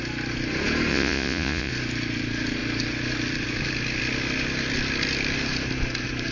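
ATV engine running steadily at trail-riding speed, heard from the rider's seat. A couple of sharp knocks near the end.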